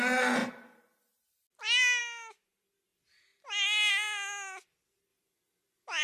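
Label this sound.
crow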